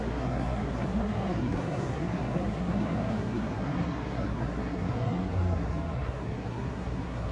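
Inside an MTR M-Train metro carriage on the move: a steady rumble of wheels on track under a low, even hum. It eases slightly near the end as the train draws into a station.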